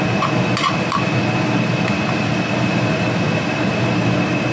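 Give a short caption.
Restaurant kitchen ambience: a steady fan hum with a thin high whine, broken by a few sharp clinks and knocks of dishes and utensils.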